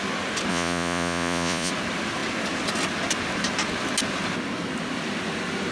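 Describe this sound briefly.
A steady mechanical running noise, like a workshop machine.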